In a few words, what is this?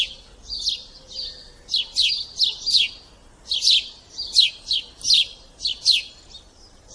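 bird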